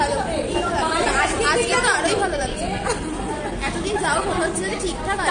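Chatter of several women's voices talking over one another.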